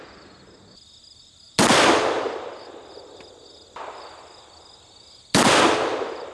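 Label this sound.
revolver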